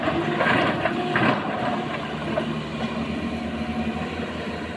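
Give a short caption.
SANY SY225 hydraulic excavator's diesel engine running steadily under load.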